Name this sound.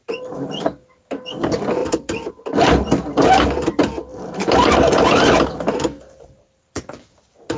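sewing machine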